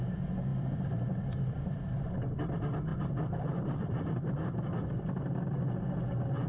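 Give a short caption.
Motor vehicle engine running steadily and loudly, with a constant low hum.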